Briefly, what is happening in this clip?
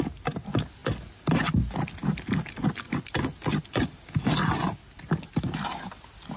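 Metal ladle and colander knocking and scraping against metal pots as cooked wild plums are scooped and strained.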